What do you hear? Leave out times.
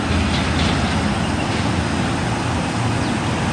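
Steady outdoor background noise of road traffic.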